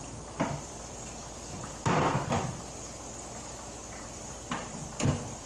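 Kitchen cupboard doors and items on the counter knocking and clattering as they are handled: about seven sharp knocks, the loudest about two seconds in.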